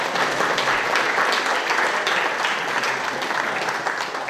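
Audience applauding steadily, beginning to ease off near the end.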